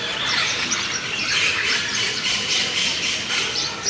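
Many birds chirping and squawking at once in a dense, busy chorus of short high calls.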